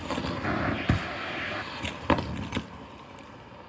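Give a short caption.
Central vacuum running with air rushing through the hose.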